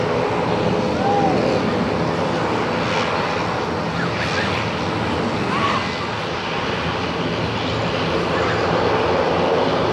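Airbus C295M's twin Pratt & Whitney PW127G turboprop engines running steadily: an even drone of several steady tones over a broad rush.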